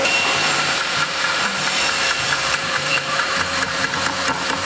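Bandsaw running steadily, with a thick wooden board fed up to its blade.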